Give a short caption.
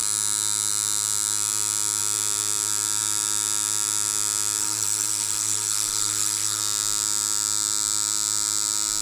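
Rotary tattoo machine with a 7-round liner running steadily at one pitch while lining on practice skin.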